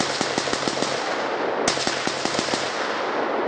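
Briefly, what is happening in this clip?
Rifle gunfire: four rapid strings of semi-automatic shots.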